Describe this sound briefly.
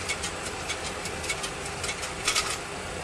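Steady simulated jet engine and airflow noise in a Boeing 737 Classic full flight simulator cockpit, with a faint steady hum. Many sharp, irregular clicks run over it.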